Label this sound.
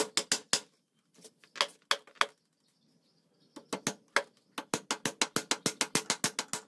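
hammer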